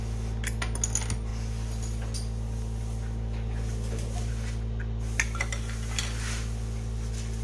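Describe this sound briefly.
Scattered small plastic clicks and scrapes as the snap-together plastic case of a Sonoff Basic smart switch is pried open and its circuit board lifted out, over a steady low hum.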